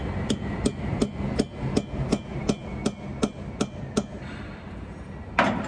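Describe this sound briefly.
Hammer tapping a Torx bit into a drilled-out broken hub-cap bolt in a truck wheel hub, to grip the bolt and wind it out.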